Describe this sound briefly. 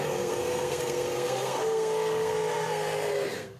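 A drag-racing pickup's engine revving hard: held at a steady high rev.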